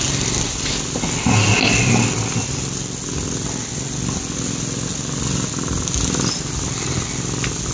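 A domestic cat purring faintly and steadily, with a brief click about one and a half seconds in.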